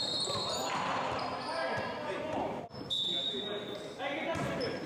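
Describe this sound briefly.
Basketball game sounds in an echoing gym: a basketball bouncing on the hardwood floor, with players and coaches calling out and shouting throughout.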